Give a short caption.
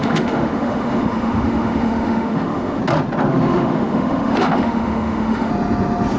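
JCB backhoe loader's diesel engine running steadily while the backhoe arm works, with a hydraulic whine that rises and falls and a few sharp knocks.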